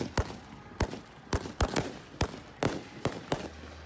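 Aerial fireworks bursting overhead: about ten sharp bangs at uneven intervals, two or three a second.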